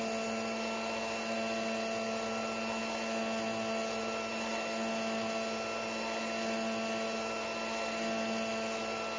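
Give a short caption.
A machine running steadily: an even rushing noise with a constant whine that does not change.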